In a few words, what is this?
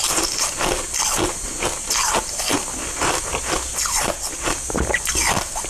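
ice chewing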